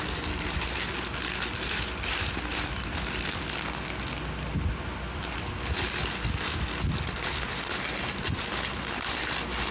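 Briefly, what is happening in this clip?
Plastic courier mailer bag crinkling and rustling as it is handled and opened, with a few soft bumps of handling.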